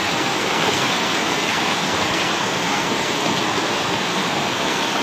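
Fast mountain river rushing over rocks, a steady roar of whitewater.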